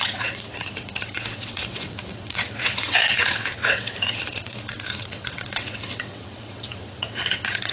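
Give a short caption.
A knife blade shaving a dry, hard bar of soap, thin curls breaking off with crisp crackles in quick, irregular runs.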